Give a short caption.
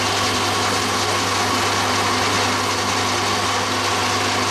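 Metal lathe running steadily with a high-speed steel boring bar cutting a bore into a cast aluminium workpiece on the faceplate, a steady motor hum under the cutting noise.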